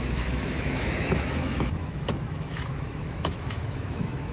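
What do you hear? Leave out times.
Cleaver chopping the husk of a young green coconut on a wooden board: about seven sharp chops at irregular intervals. Steady street traffic rumbles underneath.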